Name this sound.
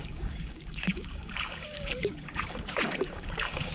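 kayak paddle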